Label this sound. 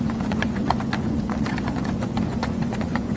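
keyboard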